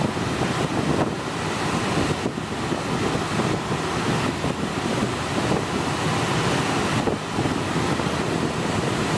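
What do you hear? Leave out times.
Steady rush of air streaming past a glider's cockpit in flight, buffeting the microphone, with no engine.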